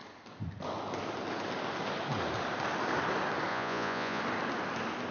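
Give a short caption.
A few taps.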